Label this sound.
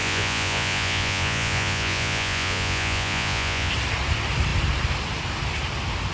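fountain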